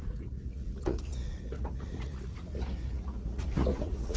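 Steady low rumble of wind and sea with scattered knocks and clatter as a freshly caught tiger flathead and its rig are handled against the boat.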